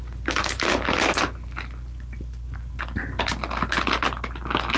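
Plastic snack bag crinkling as it is handled and pulled open, in two spells of crackling: one about half a second in, and another from about three seconds on.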